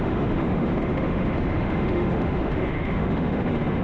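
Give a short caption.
Loud, steady rushing noise from the onboard audio of an FPV model plane in flight: wind and motor noise, with a faint wavering whine.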